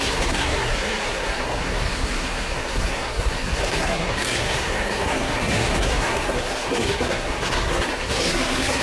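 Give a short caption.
Express train running at speed.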